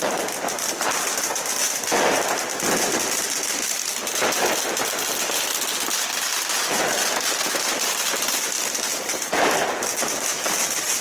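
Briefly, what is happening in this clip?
Ground fountain firework spraying sparks with a steady hiss, with many sharp cracks and bangs of fireworks going off throughout.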